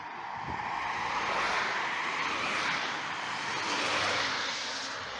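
Road vehicles, among them an ambulance, driving past close by: a rush of engine and tyre noise that swells as each one passes, loudest about one and a half and about three and a half seconds in.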